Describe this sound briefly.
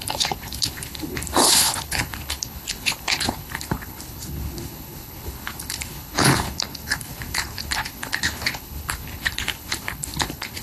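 A cat eating flaked fish from a paper plate up close: faint, quick, irregular chewing and lapping clicks, with a few louder smacks along the way.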